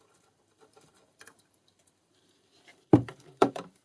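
Sulphuric acid being poured a little at a time from a bottle into distilled water in a plastic jerrycan: faint pattering at first, then three loud glugs about half a second apart near the end.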